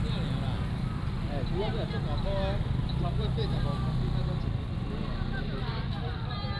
Aiwu Rd., Hemei Township - Walking through the traditional market
Walking through the traditional market, Traffic sound, Vendors
Changhua County, Taiwan